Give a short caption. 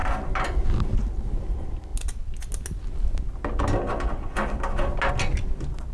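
Clicks, taps and light rattles of small screws, nuts and hand tools handled against a metal computer case, coming in irregular bursts.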